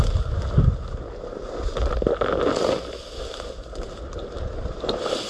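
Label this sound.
wind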